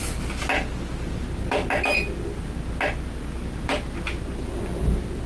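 Light plastic clicks and taps from a small drone part being handled and fitted, about nine irregular clicks, with a quick run of three about one and a half seconds in.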